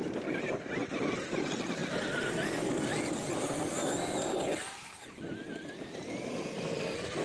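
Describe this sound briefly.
Electric radio-controlled truck's motor whining, its pitch rising and falling with the throttle. It runs in several bursts with sudden breaks between them.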